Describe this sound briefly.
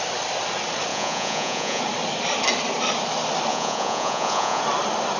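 Steady outdoor background hiss that swells gradually louder.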